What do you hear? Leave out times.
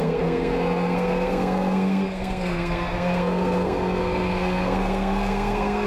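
Toyota MR2 race car's engine heard from inside the cockpit, held at high revs under hard acceleration on track.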